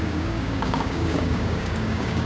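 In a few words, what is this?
hand tools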